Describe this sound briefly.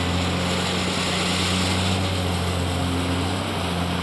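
Caterpillar 390D LME excavator's diesel engine working under load as the machine digs and swings a full bucket.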